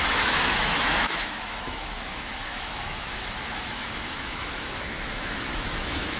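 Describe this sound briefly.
Traffic on a rain-wet street: an even hiss of car tyres on wet road and falling rain.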